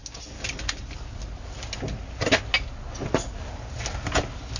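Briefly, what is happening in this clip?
Scattered metal clicks and knocks of hand tools being handled, at irregular spacing.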